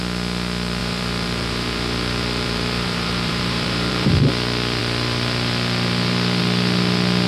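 Steady electrical hum with hiss from a blank stretch of analog videotape, broken by one short low thump about halfway through.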